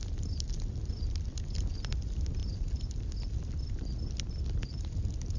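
Nature-sound ambience: a steady low rumble under scattered sharp ticks and patter, with a short high chirp repeating about two to three times a second.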